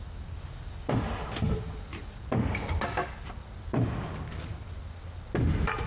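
Long-handled demolition tool striking a wooden deck railing: about a dozen sharp, irregular blows, some with a brief ring as the balusters are knocked loose.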